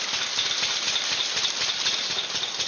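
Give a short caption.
An irrigation pump engine runs steadily with a rapid, even thudding beat, over the rush of water pouring from its outlet pipe into a field channel.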